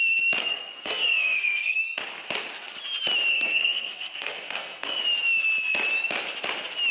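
Fireworks display: a rapid run of sharp bangs, roughly one or two a second, with high whistles about a second long between them, each dipping slightly in pitch, from whistling fireworks rising.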